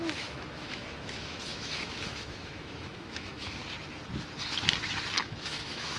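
Rustling and handling of a cloth shopping bag over steady outdoor background noise, with a crinkly rustle near the end.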